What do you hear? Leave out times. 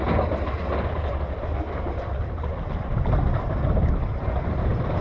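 Wind rumbling on the microphone over open water, with faint splashes and lapping as a wooden paddle sculls a round basket boat.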